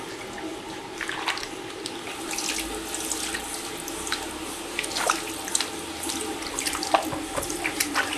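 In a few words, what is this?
running water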